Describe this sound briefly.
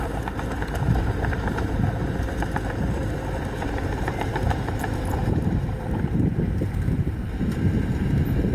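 Mini crawler dozer's diesel engine running steadily as it pushes soil.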